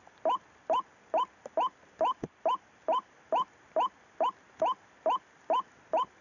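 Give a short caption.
White-breasted waterhen call.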